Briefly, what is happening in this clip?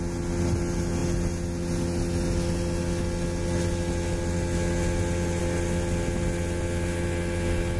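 Outboard motor of a small boat running steadily at cruising speed, a constant engine drone with the rush of water and wind around the hull.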